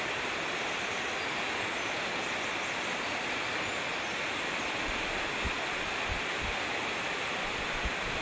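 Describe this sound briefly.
A mountain stream rushing steadily over rocks in rapids.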